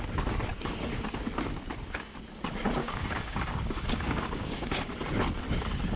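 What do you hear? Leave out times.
Mountain bike riding down rough, rocky singletrack: tyres crunching over loose stones, with a steady run of clatter and rattling knocks from the bike over the bumps and a low rumble of wind on the microphone.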